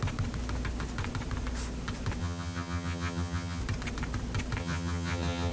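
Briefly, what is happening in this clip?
Extra-fine nib of a Faber-Castell Hexo fountain pen scratching across drawing paper in many short, quick strokes.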